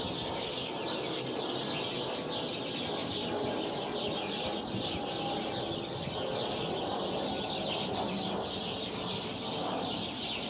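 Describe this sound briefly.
A flock of sparrows chirping nonstop, many birds calling over one another in a dense, steady chatter.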